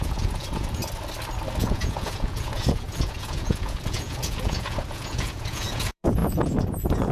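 Hooves of a pair of draft horses clip-clopping on a gravel lane as they pull a coach, over a steady low rumble. The sound drops out for an instant about six seconds in.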